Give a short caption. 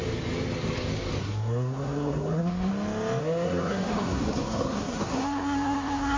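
Two turbocharged Nissan GT-Rs, an R35 and an R32, racing from a standing start: their engines climb in pitch through the gears, dropping back at each shift.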